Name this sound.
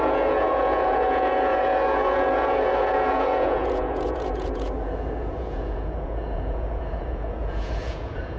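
train horn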